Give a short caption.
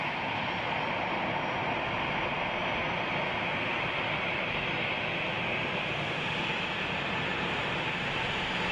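Airbus A320's CFM56 jet engines at taxi idle. A low rumble is heard first.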